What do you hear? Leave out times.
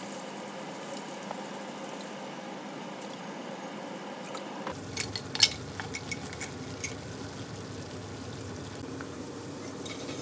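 Kitchen sounds over a steady low hiss.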